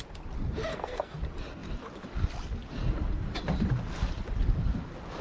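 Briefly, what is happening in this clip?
Wind buffeting the microphone in uneven gusts, over the wash of choppy sea against the boat.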